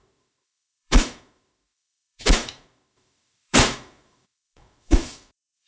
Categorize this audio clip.
Sound effects > Human sounds and actions